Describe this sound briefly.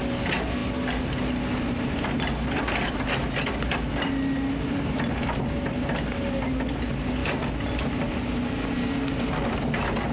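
Kobelco hydraulic excavator's diesel engine running loud and steady under working load, heard from the operator's cab, with scattered knocks and clatter of stones as the bucket digs and swings sand.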